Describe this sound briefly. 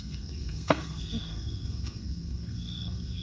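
Insects in a steady high-pitched chorus.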